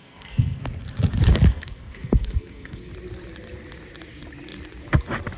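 A small paddled tour boat moving on a cave river, with irregular knocks and thumps in two clusters, about half a second in and again near the end, over a faint steady hiss.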